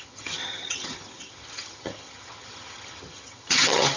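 Cardstock being handled on a craft mat, with faint paper rustles and a light tick, then a short loud knock near the end as the paper trimmer is moved aside.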